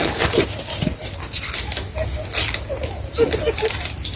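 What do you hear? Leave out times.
Vervet monkey eating seed on a wooden stump: faint, scattered crunches, clicks and light rustles.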